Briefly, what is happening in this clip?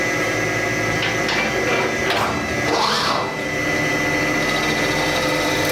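CNC bar chamfering machine running, its chamfer head spinning as it cuts the ends of threaded bar.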